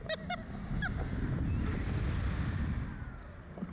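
Air rushing over the microphone of a camera mounted on a Slingshot reverse-bungee ride capsule as it swings, a loud even rush that eases near the end. A few short vocal sounds from the riders in the first second.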